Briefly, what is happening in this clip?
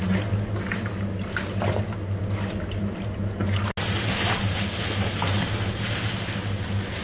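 A kitchen knife chopping through green plantains onto a plastic cutting board.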